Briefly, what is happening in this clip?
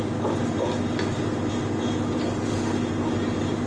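A metal spoon clinking against a cooking pot and a jar.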